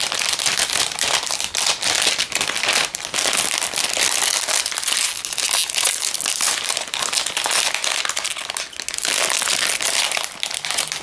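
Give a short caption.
Foil-lined plastic wrapper of a trading-card pack crinkling and tearing as it is handled and ripped open.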